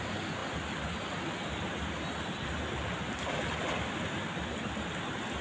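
A cast net thrown out and landing spread on shallow water, its weighted rim hitting with a brief spattering splash a little past halfway. Under it, a steady rush of running water.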